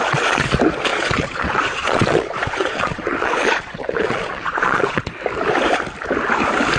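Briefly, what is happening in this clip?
Legs wading through shallow creek water: repeated sloshing and swishing that swells with each stride.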